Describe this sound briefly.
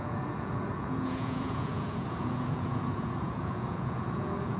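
Automatic car wash running: a steady, dense rumble of machinery and spraying water.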